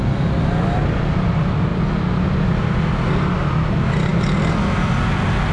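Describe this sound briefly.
Suzuki Raider R150 Fi's single-cylinder four-stroke engine running steadily under way.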